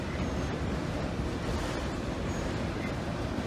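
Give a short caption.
Freight train of autorack cars rolling past, with the steady noise of steel wheels on the rails.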